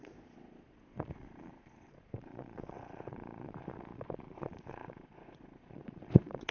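Kitten purring steadily close to the microphone, broken by a few knocks and rubbing noises as the kitten presses against the phone, the loudest knock near the end.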